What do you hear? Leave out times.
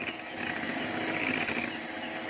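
Electric hand mixer running steadily, its wire beaters whipping eggs and sugar into a stiff meringue-like foam.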